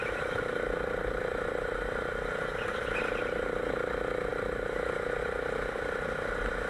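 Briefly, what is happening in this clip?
Go-kart engine running hard at racing speed, heard from on board: a steady, loud note that drops briefly a few times as the throttle is lifted for corners. Faint high squeals come in around the corners.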